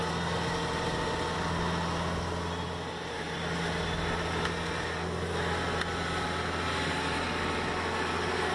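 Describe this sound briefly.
Kubota DC-70 combine harvester's diesel engine running steadily under working load, with machinery noise.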